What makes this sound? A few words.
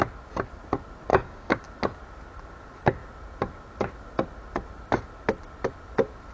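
wood splitting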